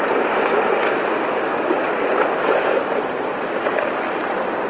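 Pancake ice floes drifting downriver and grinding against one another, a steady rushing noise with faint crackles throughout.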